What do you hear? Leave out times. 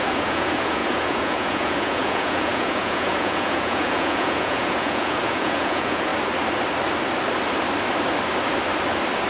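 Whitewater river rapids rushing steadily: the churning water of a standing river wave.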